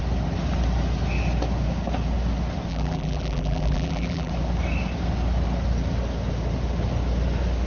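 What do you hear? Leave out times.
Steady low rumble of an idling vehicle engine.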